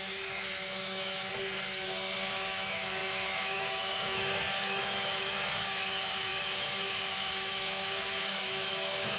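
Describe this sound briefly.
Stick blender motor running steadily with a whining hum as it churns raw soap batter of oils and lye that is not yet fully emulsified.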